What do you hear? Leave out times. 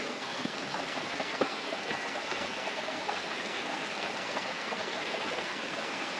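A small babbling brook running over rocks: a steady, even rush of water.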